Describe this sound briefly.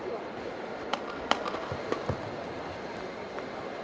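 Badminton rally: a series of sharp racket strikes on a shuttlecock, together with short shoe squeaks on the court floor, over a low arena murmur.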